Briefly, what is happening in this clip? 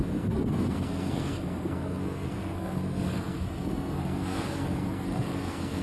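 Motorboat engine running steadily under way.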